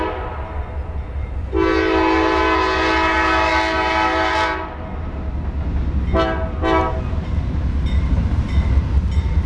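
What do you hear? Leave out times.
Diesel freight train horn sounding a series of blasts, some long and some short, each with several steady tones sounding together. Under the horn, the passing locomotives and freight cars keep up a steady low rumble with rail clatter.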